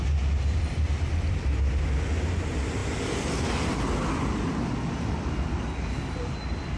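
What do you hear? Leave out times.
Street traffic.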